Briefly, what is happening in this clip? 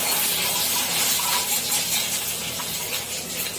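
Fingers mixing rice with gravy on a plate.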